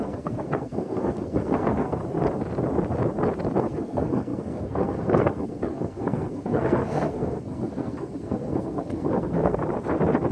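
Wind buffeting the microphone: a continuous rough rushing with irregular gusts.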